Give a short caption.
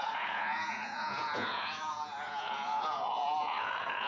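A man's loud wordless vocalizing: long, drawn-out pitched tones that waver up and down.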